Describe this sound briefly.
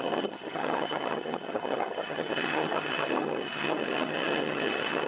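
Fire engine's water pump running to supply the hose lines: a steady rushing drone with a thin high whine running through it.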